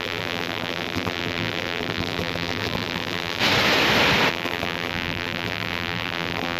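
Dog digging in loose soil with its front paws: a steady scratching of dirt.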